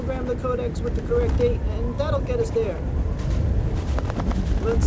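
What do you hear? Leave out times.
Film soundtrack.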